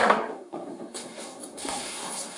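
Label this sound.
welding mask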